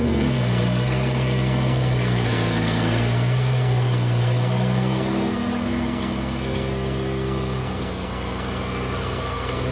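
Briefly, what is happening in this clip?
Twin-turbo Lamborghini Huracan V10 idling loudly.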